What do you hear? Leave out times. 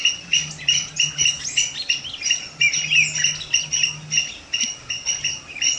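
Dawn chorus of birds in forest: a dense stream of quick, repeated high chirps.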